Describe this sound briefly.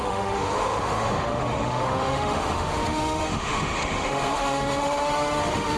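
Rotax Max 125 cc two-stroke kart engine at racing speed, its revs climbing in long rising sweeps and falling back several times as the kart accelerates out of corners and lifts for the next.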